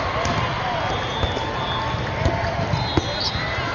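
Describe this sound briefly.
Volleyballs being hit and bouncing on a hard sport court, a scatter of sharp knocks over the steady chatter of a crowd in a large hall.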